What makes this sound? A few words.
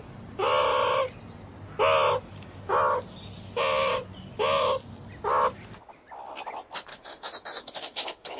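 meerkat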